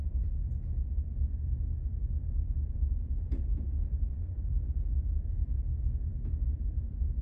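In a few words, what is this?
plastic bag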